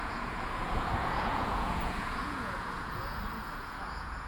Bird call, Insect sounds, traffic sound, An old couple in the next little temple, Binaural recordings, Sony PCM D100+ Soundman OKM II
Miaoli County, Taiwan